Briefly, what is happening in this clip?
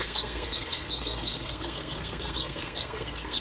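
Finches chirping and twittering at a feeder, with repeated short calls, rapid small clicks and wing flutters, over a steady low hum.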